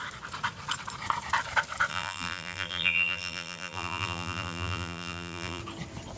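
A yellow Labrador retriever panting hard after running, with quick, regular breaths at about three a second through the first half.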